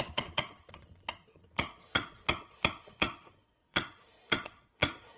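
Metal hand-mixer beaters being rapped against a pan to knock off clinging cream cheese mixture: about twenty sharp knocks, quick at first and then about two a second.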